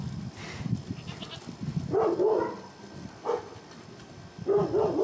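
Goat bleating: a long, wavering bleat about one and a half seconds in, a short call a second later, and another long wavering bleat near the end.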